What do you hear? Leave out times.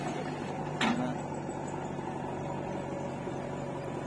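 Diesel engine of a JCB 3DX backhoe loader running steadily while it loads soil into a tractor trolley.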